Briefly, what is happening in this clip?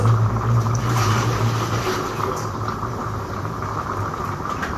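A pot simmering steadily on the stove, with a few sharp knocks from knife and dish work.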